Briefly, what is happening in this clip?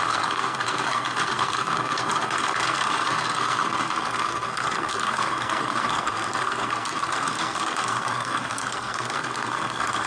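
Several HEXBUG Nano Nitro vibrating robot bugs buzzing and rattling as they skitter through plastic habitat tubes and plates.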